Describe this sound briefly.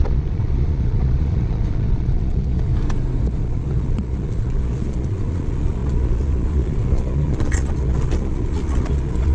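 Four-wheel-drive vehicle's engine running at steady revs, heard from inside the cab while driving a rough dirt track, with a few sharp knocks and rattles.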